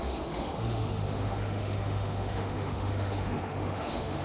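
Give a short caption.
Steady rushing of a swollen, flooded river.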